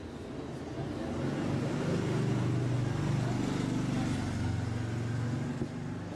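A motor vehicle's engine passing by, rising to its loudest midway and then fading, with a single sharp click about five and a half seconds in.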